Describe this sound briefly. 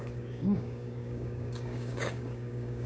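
Close-miked eating sounds: a person biting and chewing food taken by hand, with scattered wet mouth clicks and smacks.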